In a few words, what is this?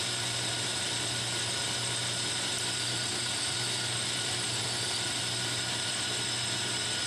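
metal lathe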